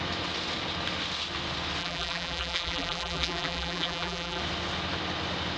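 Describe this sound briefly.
Kobelco 200 tracked excavator's diesel engine running steadily as its bucket tears apart a wood-frame building, with timber cracking and splintering throughout and a few sharper cracks of breaking wood.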